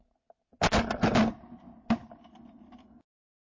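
Several shotgun shots in quick succession from more than one hunter, a tight volley about half a second in and one more shot a moment later, fired at Canada geese flushing off the water. The sound cuts off suddenly shortly before the end.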